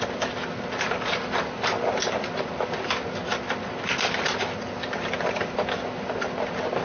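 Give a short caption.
Clear plastic action-figure packaging handled while its wire twist ties are undone by hand: irregular crinkling and clicking of stiff plastic.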